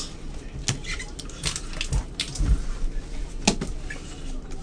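A stack of trading cards being flipped through by hand, cards sliding and flicking against one another in irregular short clicks and swishes.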